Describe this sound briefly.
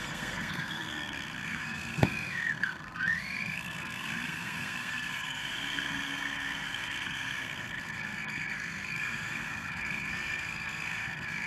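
Electric motor of a Helion Animus 18SC RC short-course truck whining, its pitch rising and falling with speed, over a steady low rumble.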